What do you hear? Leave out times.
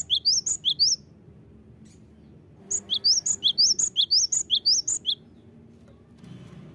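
Cinereous tit (gelatik batu) singing.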